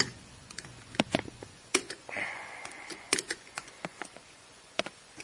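Irregular small metal clicks and taps as a hand tool works a small advance spring onto its post among the weights of an MSD distributor's mechanical advance, with a brief scrape about two seconds in.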